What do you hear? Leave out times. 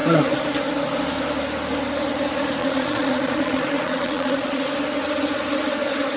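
A mass of honeybees buzzing in a steady, even hum.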